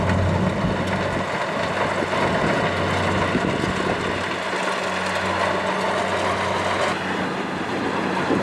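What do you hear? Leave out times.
Kubota DC70 rice combine harvester running steadily while cutting and threshing rice.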